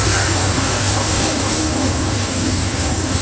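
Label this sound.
freight train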